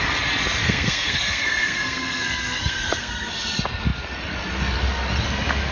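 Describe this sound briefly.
Side-loading garbage truck's diesel engine pulling away and accelerating down the street, with a thin high whine over it; it eases off.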